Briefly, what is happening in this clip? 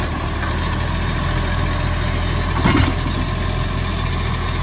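Iveco Acco side-loader garbage truck's diesel engine running and idling as the truck moves up to the kerb.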